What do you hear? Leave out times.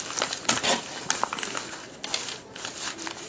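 Paper towels and a crumpled paper squishy being handled and stuffed, giving irregular paper crinkles and rustles.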